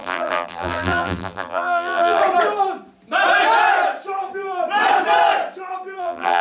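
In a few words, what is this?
crowd chant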